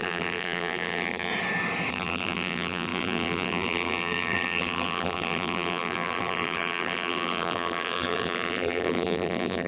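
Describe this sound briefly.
JetCat PHT3 gas turbine of a radio-controlled Hughes 500E model helicopter running in flight, a steady high whine over the rotor noise.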